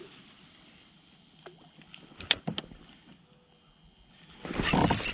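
Spinning reel being handled and cranked: a few sharp clicks about two seconds in, then a rushing noise near the end.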